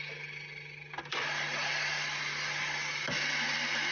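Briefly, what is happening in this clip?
Pressure washer running steadily as it drives a water-hydraulic log splitter, with a constant hum.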